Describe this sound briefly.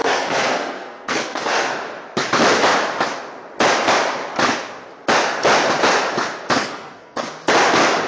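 Aerial fireworks bursting in quick succession.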